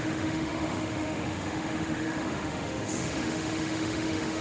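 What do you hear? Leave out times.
Steady mechanical hum and noise of a factory floor, with a constant low tone.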